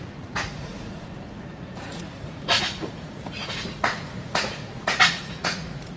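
Irregular sharp clinks and knocks of hard debris, about one or two a second, some with a metallic ring.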